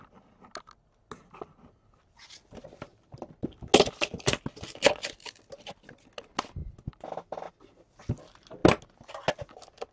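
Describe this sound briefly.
Packaging on a hockey-card tin being torn and crinkled open, with clicks and knocks as the metal tin and its lid are handled.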